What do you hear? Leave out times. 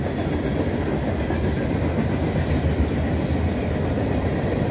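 Freight train cars (covered hoppers, tank cars and boxcars) rolling past close by: a steady, loud rumble of steel wheels on rail, with clickety-clack over the rail joints and short high wheel squeaks here and there.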